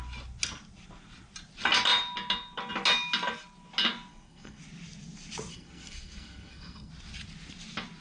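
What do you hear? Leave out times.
Metal parts clinking and knocking as a U-joint and driveshaft yoke are handled in a steel hydraulic shop press.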